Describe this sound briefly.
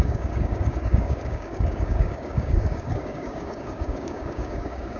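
Outdoor ambience.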